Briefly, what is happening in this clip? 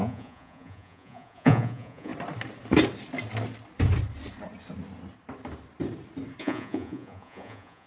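Kitchen clatter: a run of separate knocks and clinks from bottles, jars and pots being handled around a wok on a gas stove.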